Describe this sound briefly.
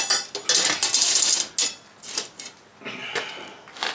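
Clattering and clinking of a trash bag holder being handled and fitted back together after it came apart.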